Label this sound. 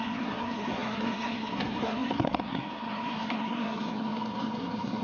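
outboard motor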